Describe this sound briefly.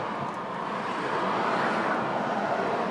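Steady rush of road noise heard inside a moving car's cabin.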